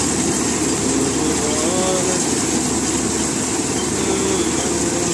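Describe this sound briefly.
Tractor-mounted Satnam 650 mini combine harvester working under load as it cuts and threshes standing wheat: the tractor engine and the threshing machinery run together in a loud, steady drone.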